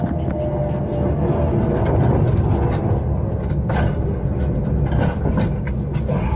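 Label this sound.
phone handling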